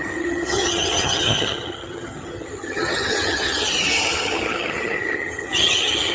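Indoor electric racing go-karts passing one after another, a hissing whir that swells and fades as each kart goes by. It is loudest about three to four seconds in, when a kart passes close, with another brief swell near six seconds.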